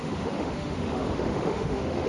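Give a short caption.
Underwater jets of a hydrotherapy pool station churning and bubbling the water steadily around a person lying on a submerged bench.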